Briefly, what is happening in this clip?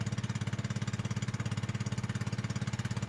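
Small engine of a wooden outrigger fishing boat running steadily under way: a loud, even, rapid chugging.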